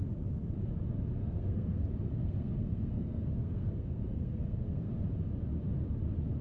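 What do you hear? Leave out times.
Car driving along, a steady low rumble of tyre and road noise with engine drone.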